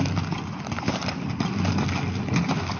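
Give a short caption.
A carriage horse's hooves clip-clopping at a walk on a gravelly dirt track, getting louder as the horse-drawn carriage approaches.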